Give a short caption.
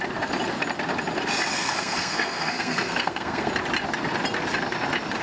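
Shay geared steam locomotive No. 11 moving past at close range, its engine and geared running gear working, with several short bursts of steam hiss.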